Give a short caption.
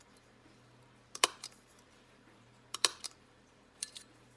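Handheld single-hole paper punch snapping through glitter paper scraps to punch out small circles.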